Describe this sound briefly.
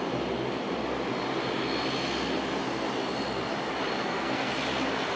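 Horizon Air turboprop airliner's engines and propellers running steadily as it taxis in after landing: a drone with several steady pitched tones and a faint high whine, getting steadily louder as the plane comes closer.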